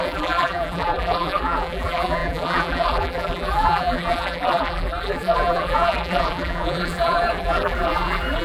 淡水區, New Taipei City - Holiday
A lot of tourists, Protest crowd walking through
Please turn up the volume a little. Binaural recordings, Sony PCM D100+ Soundman OKM II